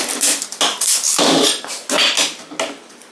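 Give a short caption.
Corded jigsaw cutting through a pine board.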